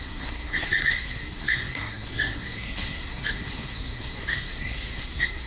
水上巷, 埔里鎮桃米里, Taiwan - In the woods
Bird sounds, In the woods Sound of water droplets
Puli Township, 水上巷, 21 April 2016